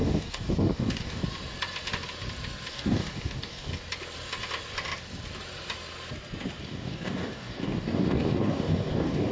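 Gusting wind buffeting the microphone in uneven low rumbles, swelling into a louder, steadier blast about seven and a half seconds in, with scattered light clicks and knocks.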